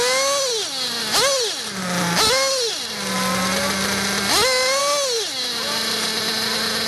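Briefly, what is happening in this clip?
Nitro RC car's small glow-fuel engine idling and being blipped: about eight quick throttle revs that climb sharply in pitch and drop back to a steady idle, with longer spells of plain idling in between.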